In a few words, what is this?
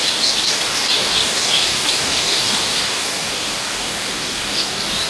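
bird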